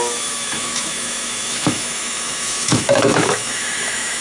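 A flat-wheel shear sharpening machine's hum dies away in the first half-second as its spinning wheel is stopped by hand. A single click comes about two seconds in, and a short clatter of clicks and knocks about a second later as the shear in its holding jig is handled.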